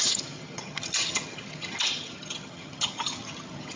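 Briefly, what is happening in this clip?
A person biting and chewing a large prawn close to the microphone: a string of irregular, sharp wet mouth clicks and small crunches.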